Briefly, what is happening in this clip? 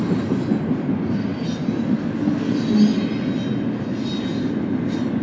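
Double-stack intermodal well cars rolling past at speed: a steady rumble and clatter of steel wheels on the rails.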